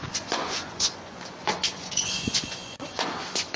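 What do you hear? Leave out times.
Tennis rally on a hard court.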